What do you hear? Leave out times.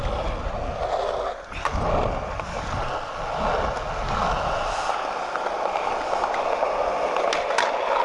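Skateboard wheels rolling over a concrete skatepark surface.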